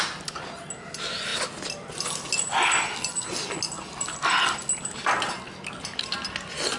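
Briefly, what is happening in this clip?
Close-up eating sounds: chewing and smacking on mutton chaap curry.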